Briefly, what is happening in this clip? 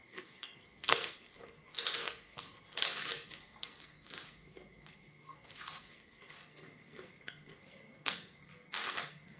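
Crunching bites into thin, crisp flatbread, each a sharp crackle, with quieter chewing between.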